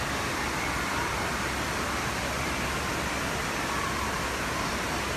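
Steady, even rushing din of an indoor water park hall, with faint distant voices now and then.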